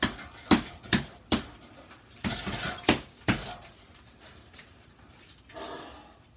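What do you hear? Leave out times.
Boxing gloves striking a hanging punching bag in rapid flurries.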